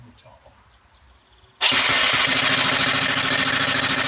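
NGH 38cc single-cylinder four-stroke petrol model-aircraft engine, turned over by its electric autostart system, starts suddenly about two seconds in and keeps running steadily with an even, rapid pulsing beat.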